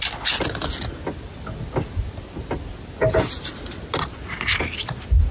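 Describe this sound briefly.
Glossy card calendar pages sliding and rubbing against each other as they are handled and shuffled, in several short scratchy bursts.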